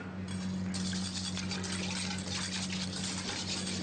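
Sage-infused syrup poured in a thin stream into egg yolks and cream in a stainless steel bowl: a splashing trickle that starts about a second in and runs to near the end, over a steady low hum.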